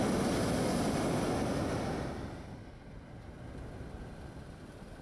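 Hot-air balloon's propane burner firing in a loud, continuous roar, with a short break just after it starts, easing a little midway and stopping abruptly near the end.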